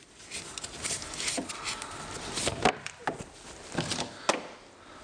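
Irregular knocks and clunks of equipment being handled: the drywall power sander and its taped-on shop-vac hose being picked up and moved, the loudest knock about three seconds in.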